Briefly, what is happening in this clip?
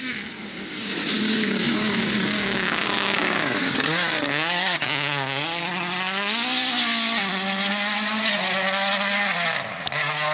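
Toyota Yaris WRC rally car's turbocharged four-cylinder engine approaching at speed, passing close and fading away.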